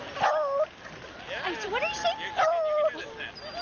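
Beagle barking: two short, loud barks about two seconds apart.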